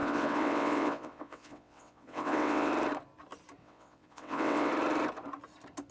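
Electric sewing machine stitching a seam in three short runs of about a second each, stopping in between, with a few light clicks in the pauses.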